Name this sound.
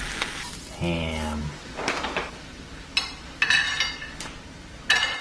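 frying food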